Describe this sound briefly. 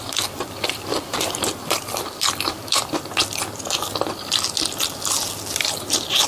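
KFC fried chicken leg being bitten and chewed close to the microphone: a run of irregular sharp crunches of the crispy breaded skin, with chewing between bites.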